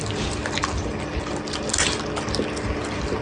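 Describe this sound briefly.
Mastiff chewing raw chicken: wet smacking and licking broken by irregular sharp crunches, over a steady low hum.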